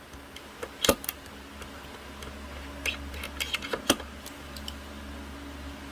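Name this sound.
utility knife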